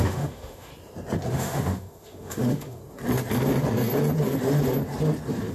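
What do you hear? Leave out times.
Hard plastic wheels of a toddler's push car rumbling and rattling over wooden deck boards as it is pushed along, with a few sharp knocks where it jolts over the boards.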